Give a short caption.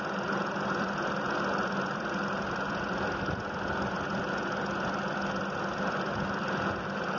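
Volkswagen Polo engine idling steadily, heard up close under the open bonnet, with the air-conditioning compressor engaged and running.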